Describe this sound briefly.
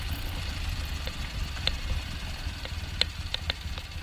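1972 Triumph Tiger's parallel-twin engine running steadily while under way.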